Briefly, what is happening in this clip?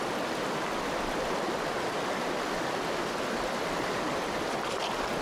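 Small mountain headwater stream running over rocks, a steady rushing of water.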